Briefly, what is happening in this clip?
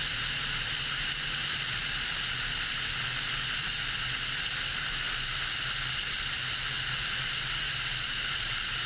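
A car cruising at highway speed, with a steady rush of road and wind noise.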